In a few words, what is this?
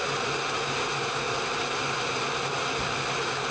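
hot air station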